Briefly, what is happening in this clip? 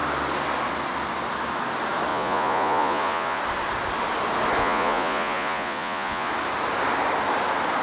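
Jet engines of an Airbus A320-family airliner coming in to land, a steady rushing engine noise that swells and eases slowly.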